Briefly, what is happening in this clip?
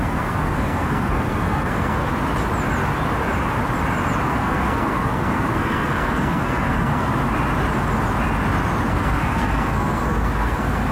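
Outdoor ambience of steady, distant road-traffic hum.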